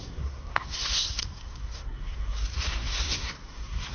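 Wind rumbling on the microphone, with a few small clicks and short rustles from hands handling muzzleloading gear, about a second in and again near three seconds.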